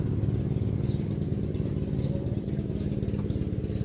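A small engine running steadily at an even idle, a continuous low drone with a fast regular pulse.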